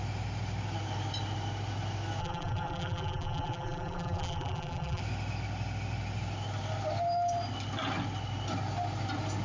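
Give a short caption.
Daewoo Solar 280LC-III excavator's diesel engine running steadily as the machine tracks onto a lowboy trailer.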